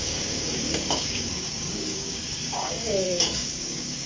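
Meat stir-frying in a wok on a gas stove: a steady sizzle as a spatula stirs it, with a couple of sharp scrapes of the spatula against the pan.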